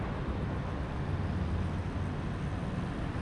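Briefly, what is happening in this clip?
City road traffic: a steady wash of cars passing.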